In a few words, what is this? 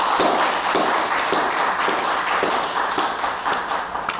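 applause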